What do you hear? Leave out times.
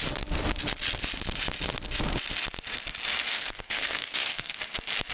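Stick (shielded metal arc) welding with an E7018 electrode on carbon steel pipe: the arc crackles and sizzles with dense sharp pops.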